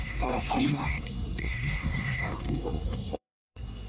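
Night chorus of insects chirping, high and steady, with a faint voice in the first second; the sound cuts out to total silence for a moment about three and a half seconds in.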